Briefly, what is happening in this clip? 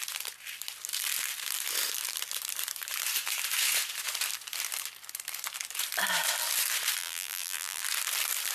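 Clear plastic bags and sheeting, the packets of diamond painting drills and the canvas cover, crinkling and rustling as they are handled, with short pauses.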